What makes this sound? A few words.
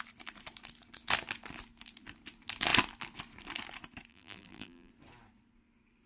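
card pack wrapper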